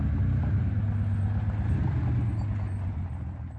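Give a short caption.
Porsche 914/6's 2.7-litre air-cooled flat-six engine running.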